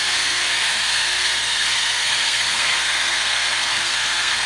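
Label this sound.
heat gun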